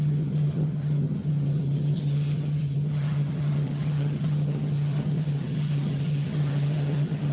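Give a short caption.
A large DJ sound system with sixteen bass speakers playing one steady, deep bass tone for a sound test, a loud unbroken hum held without a beat.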